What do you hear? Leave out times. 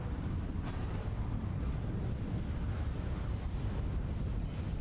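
Double-stack intermodal freight train's container well cars rolling past, a steady loud rumble of steel wheels on rail with scattered clacks.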